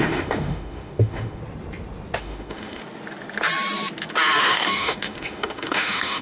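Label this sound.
cordless drill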